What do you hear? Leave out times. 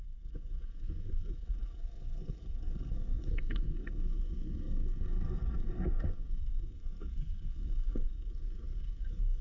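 Underwater river sound heard through a submerged camera: a steady, muffled low rumble of moving water with scattered clicks and knocks.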